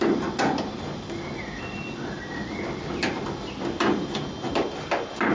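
Screwdriver clicking and knocking on the appliance's sheet-metal back panel and screw as the top cover's screw is driven in: about seven sharp, uneven clicks.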